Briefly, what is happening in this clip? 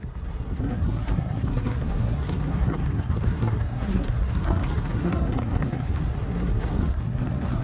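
Wind buffeting a helmet camera's microphone while riding a Sur Ron X electric dirt bike along bumpy singletrack, with the knocks and rattles of the bike over the trail; no engine note, as the bike is electric.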